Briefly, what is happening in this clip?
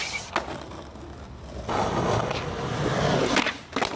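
Skateboard wheels rolling over concrete pavement with a continuous rumble, broken again and again by sharp clacks of the board and trucks hitting the ground.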